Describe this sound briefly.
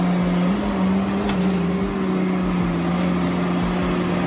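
Heavy diesel machinery running at high, steady revs, with the pitch dipping briefly a few times and a few knocks: a tracked excavator working to pull a John Deere skidder out of deep mud.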